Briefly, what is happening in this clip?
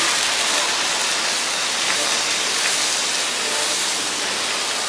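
Moong dal dosa batter sizzling with a steady hiss on a hot non-stick dosa pan as it is poured and spread in circles with a ladle.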